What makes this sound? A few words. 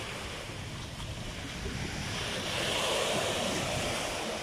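ocean waves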